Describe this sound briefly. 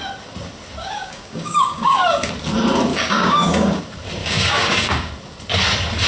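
Several vizsla puppies play-fighting: growling mixed with short yips and whines that slide in pitch, coming in irregular bursts.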